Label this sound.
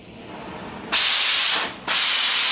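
cutting torch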